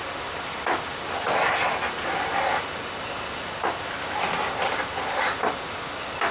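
Hand-tool work at a wooden workbench: rasping back-and-forth strokes with a sharp knock every second or few. The sound cuts out abruptly near the end.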